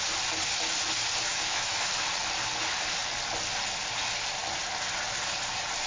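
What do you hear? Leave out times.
Ground masala paste sizzling in hot oil with curry leaves in a steel kadhai, with a few sharp clinks and knocks at irregular moments.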